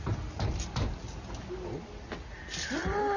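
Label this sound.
door knock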